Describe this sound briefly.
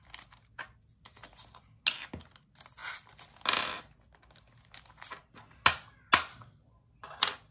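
Small plastic bag of square resin diamond-painting drills crinkling as it is handled.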